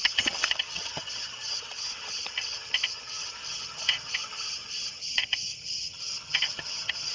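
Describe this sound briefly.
Insects chirping.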